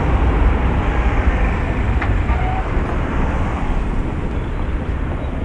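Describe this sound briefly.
City street traffic noise.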